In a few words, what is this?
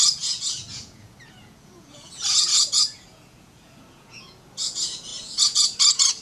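lorikeet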